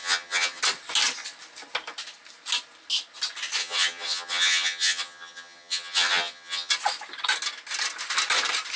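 Flathead screwdriver working the metal hose clamp on a dishwasher drain hose to loosen it: a run of irregular small metallic clicks and scrapes.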